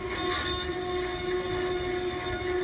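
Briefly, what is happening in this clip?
CNC router spindle with a small end mill running with a steady whine.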